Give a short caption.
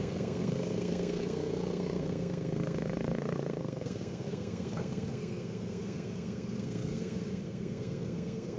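Motor vehicle engines running with a continuous low drone, as motorcycles and other street traffic pass.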